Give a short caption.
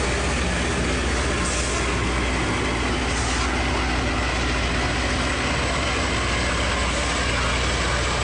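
Loram rail grinder working as it passes.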